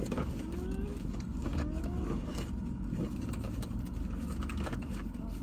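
Steady low hum of a car cabin with the engine idling, with scattered clicks and rustles of people eating fried chicken and handling food packaging. A few short wavering vocal sounds come in the first half.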